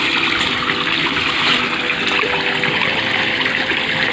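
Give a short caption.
Shallow canal water trickling and babbling over stones, a steady run of water.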